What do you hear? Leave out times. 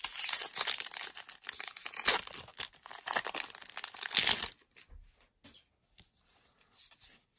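A Magic.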